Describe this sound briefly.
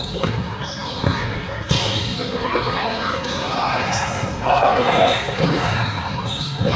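Basketball being dribbled on a gym floor during play, with players and spectators shouting throughout in a large echoing hall.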